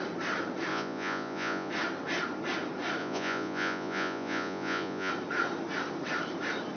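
People doing a diaphragm breathing exercise, pushing air out in short, forceful puffs, about three a second and evenly paced.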